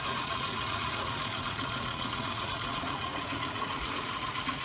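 Walk-behind gasoline lawn mower engine running at a faint, steady pitch as the mower is pushed across grass.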